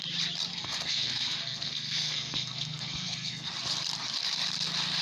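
Crackling rustle of dry leaves, twigs and a plastic wrapper being handled on the ground, with scattered sharp clicks, over a steady low hum.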